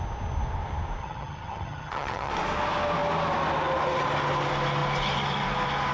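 Heavy vehicle engine running. About one and a half seconds in, the sound jumps abruptly louder, bringing a steady low drone and a whine that slowly falls in pitch.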